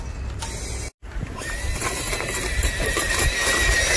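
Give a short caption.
Radio-controlled truck's electric motor and drivetrain whining, swelling and easing as the truck speeds up and slows while plowing snow.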